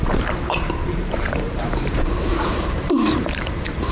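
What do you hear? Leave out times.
Close-miked chewing of a mouthful of Indomie instant noodles, with small wet mouth sounds and scattered light clicks.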